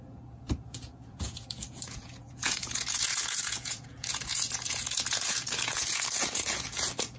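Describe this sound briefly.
Foil trading-card pack wrapper being torn open and crinkled: a few light taps.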